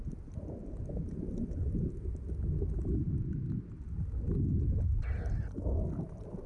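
Muffled, fluctuating rumble of water moving against an underwater camera housing just below the sea surface, with a brief higher hiss about four and a half seconds in.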